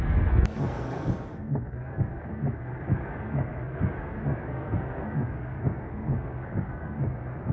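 Loud wind buffeting and road rumble from driving through hurricane winds and rain, cut off suddenly about half a second in. Then, inside a stopped vehicle with rain falling, a steady low thumping repeats about twice a second.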